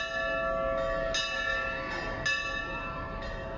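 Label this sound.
temple bell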